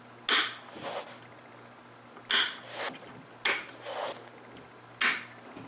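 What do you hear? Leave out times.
Metal toggle switches on a tube amplifier's front panel, the high-cut tone switch among them, being flipped.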